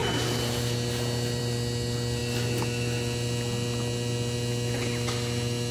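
Steady electrical mains hum, a constant low drone with fixed overtones and no change in pitch or level.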